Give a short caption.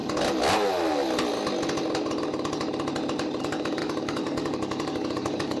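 Stihl 026 two-stroke chainsaw engine, freshly rebuilt with a ported big-bore cylinder, running at idle through its first heat cycle.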